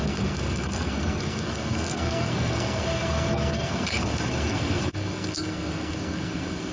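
Small plastic parts being handled: scattered light clicks and taps, with a sharper click about four seconds in and another near the end, over a steady low hum.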